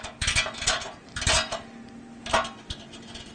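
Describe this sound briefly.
Steel carriage bolts, nuts and a steel side sheet clinking, knocking and scraping as they are fitted by hand to a tractor shovel's wall and blade pivot arm: many short, irregular metallic clicks.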